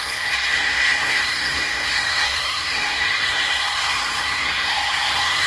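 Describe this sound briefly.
Electric beard trimmer buzzing steadily as its blade cuts through a full beard.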